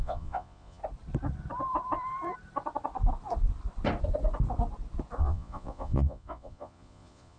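Domestic chickens clucking in many short repeated notes, with one drawn-out call about two seconds in. Several loud thumps come in among the clucks, the loudest about six seconds in, and the clucking stops about seven seconds in.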